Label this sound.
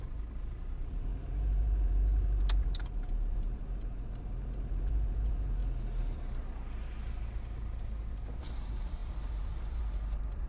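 vehicle interior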